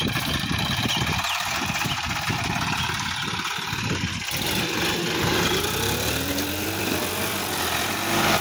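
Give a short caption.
Sonalika DI-50 RX tractor's diesel engine running as the tractor drives through roadside weeds.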